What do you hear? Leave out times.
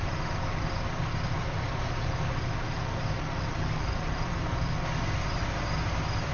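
Crickets chirping at night, a steady run of evenly spaced high chirps, over a steady low rumble.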